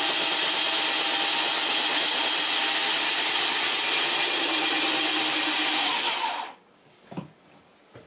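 A power tool's electric motor running steadily at high speed while the saw blade is lowered on its lift. It dies away quickly about six seconds in, followed by a few faint clicks.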